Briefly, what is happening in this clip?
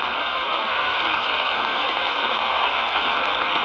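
Steady hiss and static from an Eton Elite Traveler portable radio tuned to 1260 kHz on the AM (medium wave) band, with no clear voice coming through.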